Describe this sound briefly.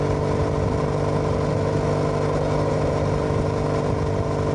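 Triumph Bonneville T214's 865 cc air-cooled parallel-twin running through an aftermarket TOGA exhaust, heard from the rider's seat while cruising at a steady speed.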